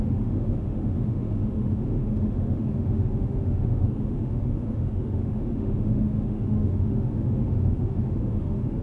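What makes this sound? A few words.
car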